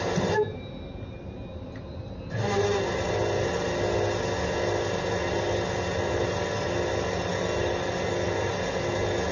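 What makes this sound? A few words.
oil pump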